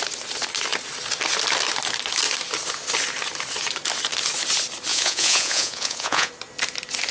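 Thin clear plastic bag crinkling in irregular bursts as it is handled, with paperwork rustling as it is pulled out.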